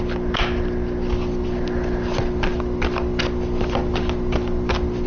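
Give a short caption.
Tarot deck being shuffled by hand, cards sliding from hand to hand.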